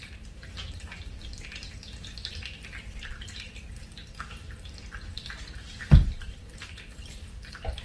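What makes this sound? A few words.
footsteps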